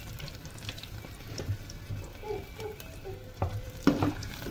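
Potato pakoras sizzling as they deep-fry in hot oil, a steady hiss broken by a few light clicks.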